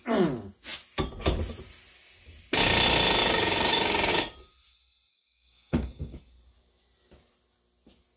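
Pneumatic tool driving a Lisle 34400 exhaust pipe expander into a steel exhaust pipe, running hard in one loud burst of about a second and a half, starting about two and a half seconds in. Shorter handling noises and clatter come before the burst, and there is one knock after it.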